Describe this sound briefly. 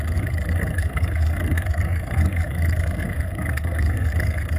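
Steady muffled rumble of wind and road noise picked up by a bicycle-mounted GoPro camera while riding along a paved road, heaviest in a low rumble.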